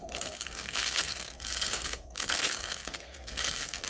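Clear plastic wrapper crinkling in irregular bursts as it is worked open by hand to free a makeup sponge.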